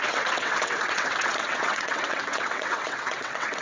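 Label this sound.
applause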